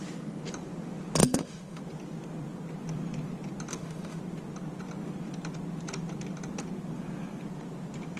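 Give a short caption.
Ratchet wrench and socket clicking while unscrewing a motorcycle's oil drain plug.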